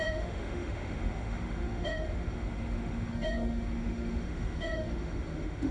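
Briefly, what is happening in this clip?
ThyssenKrupp traction elevator car travelling, giving a short beep as it passes each floor. There are six beeps, coming closer together as the car gets up to speed, over a low steady rumble and hum from the ride.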